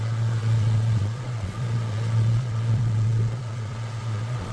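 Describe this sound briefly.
Suzuki 150 hp four-stroke outboard motor running steadily at speed, pulling a towed load, with a constant low hum over the rush of churning wake water and wind.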